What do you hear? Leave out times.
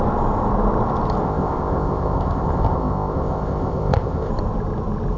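A car driving at speed, with steady road and engine noise.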